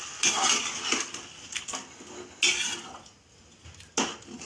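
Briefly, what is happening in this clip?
A metal slotted spoon stirring water into a curry gravy in a cooking pan, knocking and scraping against the pan several times.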